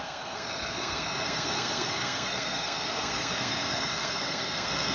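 A Wagner Furno 300 heat gun blowing hot air steadily, its fan and airflow making a loud even rush that gets a little louder about half a second in. It is heating a watch bezel insert to soften the adhesive underneath.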